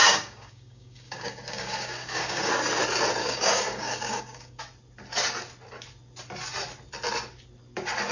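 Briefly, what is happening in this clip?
Flat metal scraper scraping and rubbing over a resin-coated tabletop in many irregular strokes, mostly short.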